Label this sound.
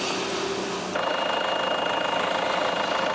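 backhoe engine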